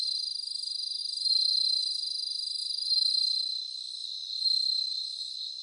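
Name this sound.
cricket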